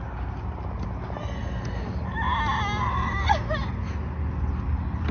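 A person's voice, wavering and wailing, whimpers briefly in the middle as mock crying, over a steady low rumble.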